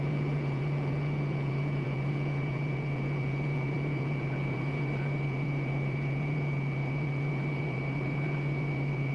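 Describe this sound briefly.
Steady in-flight cabin drone of a Tupolev Tu-134B-3 airliner: its rear-mounted Soloviev D-30 turbofans give a deep, even hum with a thin, high whine held above a rush of air noise.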